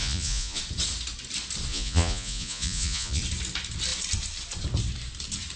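Two small dogs jumping up and pawing at a glass-panelled door: a rapid, irregular clicking and scratching of claws on the glass and the door. There is a single louder thump about two seconds in.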